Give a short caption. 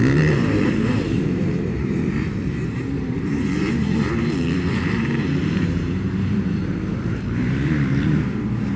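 Several motocross bikes' engines revving up and dropping back, again and again, as they ride the dirt track.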